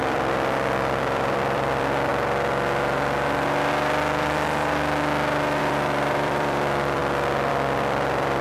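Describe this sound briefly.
Paramotor engine and propeller running steadily at cruise power in flight.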